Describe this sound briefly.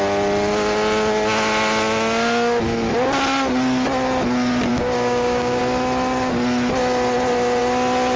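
Sport motorcycle engines running hard at high revs, the pitch swelling and sinking as the throttle is worked.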